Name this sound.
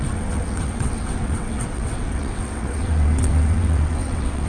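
computer mouse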